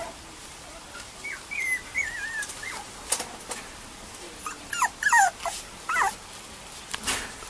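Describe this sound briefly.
Mame shiba puppy whimpering.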